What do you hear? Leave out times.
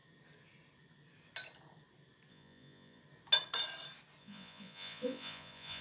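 A metal spoon clinks lightly a few times against a clay platter as water is sprinkled onto flour.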